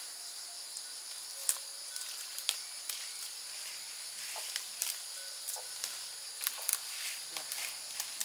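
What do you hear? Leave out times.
A steady high-pitched insect chorus, crickets among them, with scattered light clicks and rustles from hands picking leafy vegetable plants.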